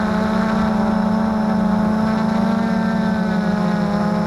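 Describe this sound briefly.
Multirotor drone's electric motors and propellers heard close up through its onboard camera.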